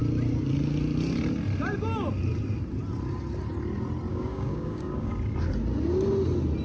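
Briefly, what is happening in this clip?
Several small motorcycle engines running close by, under the chatter of a crowd of men.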